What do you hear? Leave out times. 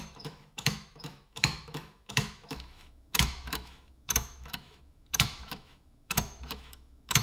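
An 1886 World index typewriter typing.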